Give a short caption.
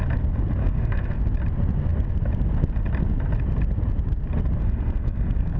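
Wind rushing over a camera microphone mounted on a hang glider in flight: a steady, loud, deep rumble of airflow buffeting that never lets up.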